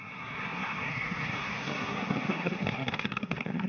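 Rally car engine running hard on a gravel stage, with a quick rattle of knocks about three seconds in as the car strikes and tips up onto two wheels in a crash.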